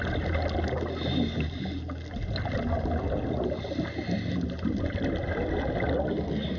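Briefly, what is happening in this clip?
Muffled underwater sound picked up by a camera submerged beside a boat's hull: a steady low hum under churning, gurgling water noise.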